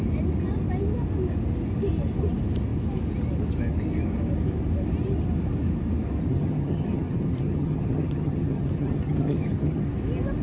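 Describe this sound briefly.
Airliner cabin noise: the steady, even rumble of the engines and airflow, with a faint steady hum above it.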